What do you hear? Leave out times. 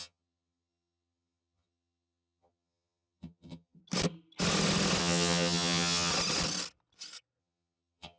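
A handheld power tool running in two bursts.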